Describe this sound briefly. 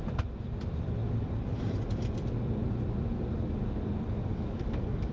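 Steady cockpit noise of a Boeing 737-800 descending on approach.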